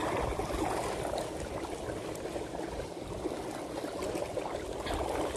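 Water trickling and sloshing: a steady, noisy wash with a low rumble underneath.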